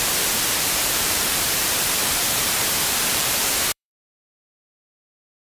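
A loud burst of static hiss, heaviest in the high end, that switches on abruptly and cuts off suddenly about four seconds later.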